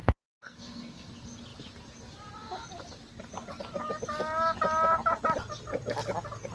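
Chickens clucking: a run of short repeated calls that begins about two seconds in and grows louder toward the end. A sharp click and a moment of silence come just before, near the start.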